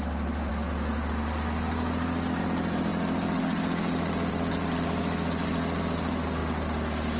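Motorboat engine running steadily under way, a deep even drone over the rush of water and wind. It cuts in abruptly just after a brief silence.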